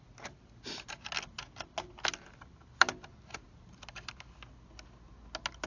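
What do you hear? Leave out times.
Razor blade clicking and scraping against the plastic edge of a Dell Inspiron 3558 laptop keyboard as its small retaining clips are pried loose. Irregular small clicks and ticks.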